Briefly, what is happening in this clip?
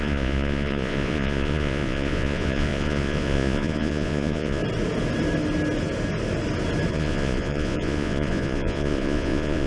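Loud, steady drone of running machinery in a cargo ship's engine room, starting with the accommodation air-conditioning compressor and its motor.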